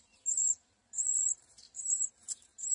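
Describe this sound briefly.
House sparrows at the nest: high, thin cheeps repeated again and again, typical of nestlings begging for food.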